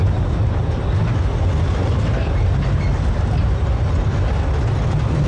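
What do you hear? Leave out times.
A 750 mm narrow-gauge steam train running steadily along the line, heard from a passenger carriage.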